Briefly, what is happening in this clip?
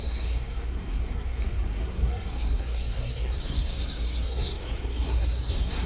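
Songbirds singing repeated short, trilled phrases over a low steady rumble.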